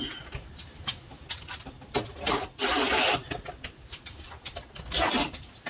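Cordless drill running in two short bursts, about two and a half seconds in and again near the end, driving the spare tire carrier's bolts, with a few sharp clicks of tool and metal in between.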